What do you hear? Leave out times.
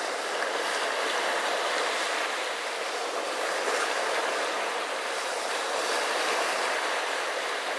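Small waves breaking and washing up the shore.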